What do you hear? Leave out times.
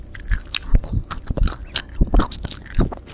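Chewing gum right at a microphone: wet, sticky smacks and sharp mouth clicks in an irregular stream.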